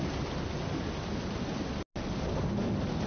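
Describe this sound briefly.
Steady rain falling on a canopy of young beech leaves, an even hiss.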